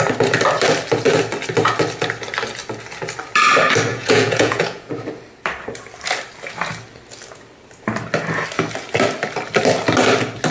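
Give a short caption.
A spoon stirs a thin spiced buttermilk marinade in a plastic tub, the liquid sloshing and the spoon scraping, in about four spells of brisk stirring with short pauses between.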